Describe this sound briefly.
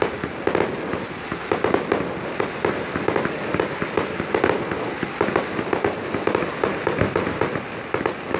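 Fireworks display.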